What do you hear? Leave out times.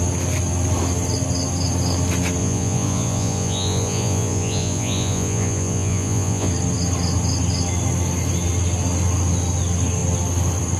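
Steady high-pitched drone of insects, with runs of short repeated chirps over a low steady hum.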